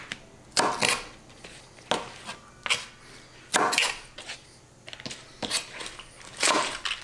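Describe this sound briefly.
Kitchen knife chopping green onions on a thin plastic cutting mat, each cut ending in a sharp knock.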